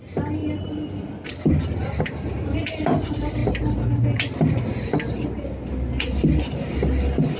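Wooden rolling pin and round stone board in use while thin dough is rolled out and lifted off the board: a low rumble under about nine scattered sharp clicks and knocks.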